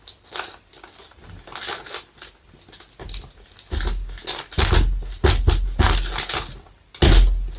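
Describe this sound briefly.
Dry debris and glitter rustling and crinkling as it spills out of a vacuum cleaner's clear dust bin onto a pile on carpet, with a few sharper knocks from the bin.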